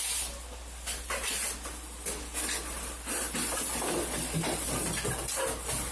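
Packing a chest freezer by hand: irregular plastic-bag rustling and soft knocks as items are set inside, with a couple of louder bumps in the second half, over a steady low hum.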